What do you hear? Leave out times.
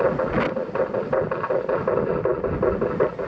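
Steady wind rush and road noise from a car driving at speed, heard through a camera mounted on its roof, with wind buffeting the microphone. A few faint brief ticks.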